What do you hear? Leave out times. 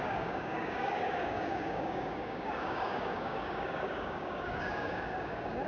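Voices of spectators in a large echoing sports hall.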